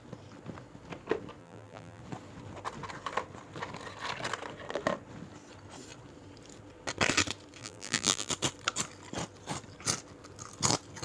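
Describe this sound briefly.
A person eating close to a clip-on microphone.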